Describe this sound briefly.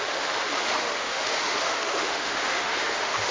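Shallow mountain creek riffling over a cobble bed: a steady rush of running water.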